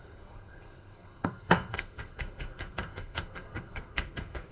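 Chef's knife chopping garlic on a plastic cutting board. After a quiet first second or so there is one sharp knock, then a fast run of light taps, about six a second.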